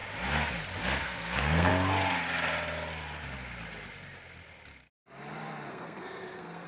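Lada Niva's engine revving up and down several times as it drives off through mud, then fading away. After a sudden brief dropout, a quieter off-road vehicle engine runs steadily.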